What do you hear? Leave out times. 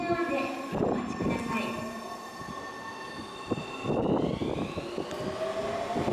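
Tobu 20050-series electric commuter train pulling in and braking to a stop.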